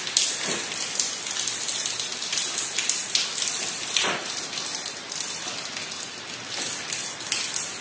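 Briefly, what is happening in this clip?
Rain falling steadily: a dense patter of drops hitting a surface, with now and then a single louder drop.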